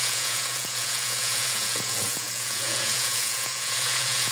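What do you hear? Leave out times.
Almonds and raisins frying in oil in an aluminium pot: a steady sizzle that grows gradually louder, with a wooden spoon stirring and scraping against the pot.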